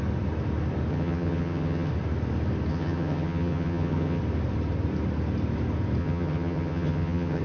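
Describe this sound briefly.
Steady road and engine noise from a car driving at cruising speed, heard from inside the car.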